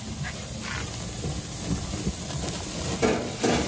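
Thick steaks searing on a hot gas grill: a steady sizzling hiss, with two short louder surges near the end.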